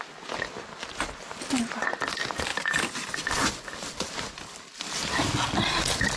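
A hiker's irregular footsteps and shoe scrapes on the trail during a steep climb, with a few short breathy voice sounds close to the microphone.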